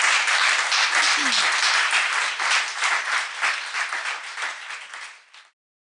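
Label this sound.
applause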